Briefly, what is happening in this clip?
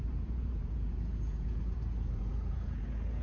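An engine running steadily, with a constant low rumble and hum.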